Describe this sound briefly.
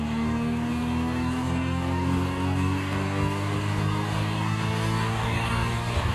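Porsche Cayman S's 3.4-litre flat-six engine accelerating hard on a race track. Its pitch climbs through the revs in several separate runs, each ending in a sharp drop at an upshift or a break.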